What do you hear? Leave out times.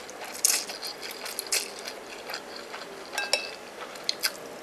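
Close-up eating sounds of a person chewing and biting into wonton noodles, in short irregular bursts.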